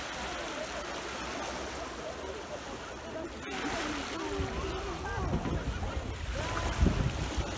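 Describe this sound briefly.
Small sea waves breaking and washing up the shore.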